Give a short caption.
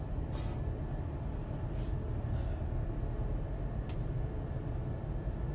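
Steady low mechanical rumble, like machinery running, with a few light clicks and taps of pliers at the wiring scattered through it.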